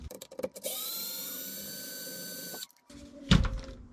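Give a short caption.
Plastic parts bag crinkling.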